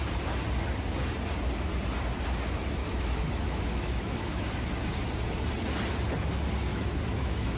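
Steady low mechanical rumble with a hiss over it, with a few faint knocks about a second in and twice near the end.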